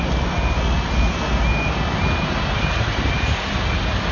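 Railway level crossing warning alarm on a manually controlled barrier crossing, sounding a quick, evenly repeating high-pitched tone over a steady low rumble. The barrier-closing sequence has begun.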